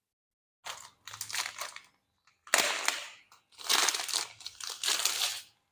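Clear plastic packaging bag crinkling in three spells as a gold alloy heat guard is pulled out of it by hand.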